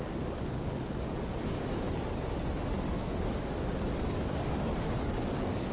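Steady, even rushing noise like wind or distant surf, swelling slightly about five seconds in.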